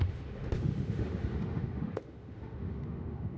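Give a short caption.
Aerial fireworks shells bursting in a finale: about a dozen sharp bangs at uneven intervals, with a crackling hiss between them.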